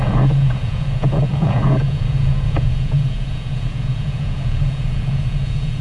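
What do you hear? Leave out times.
Steady low rumble of a car's engine and tyres on a wet road, heard from inside the cabin.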